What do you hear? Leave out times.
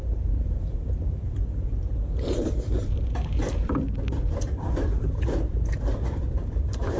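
Steady low rumble of wind buffeting the microphone, with scattered small clicks and scrapes of a metal spoon and skewer being handled at a wooden table.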